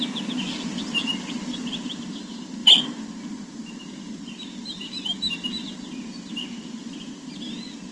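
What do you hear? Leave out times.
Wild songbirds chirping and calling, many short high chirps scattered throughout over a steady low hum.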